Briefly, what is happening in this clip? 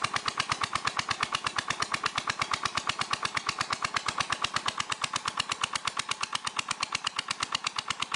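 Small diesel engine running steadily with a rapid, even beat, belt-driving a water pump that forces water down the pipe to jet-drill a well.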